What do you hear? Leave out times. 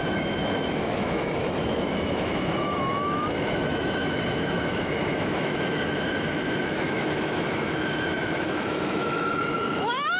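New York City subway train at a platform.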